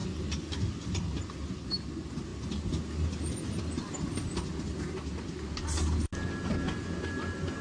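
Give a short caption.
Ride-on 1/6-scale miniature train rolling along its track, heard from on board: a steady low rumble of the wheels with scattered clicks.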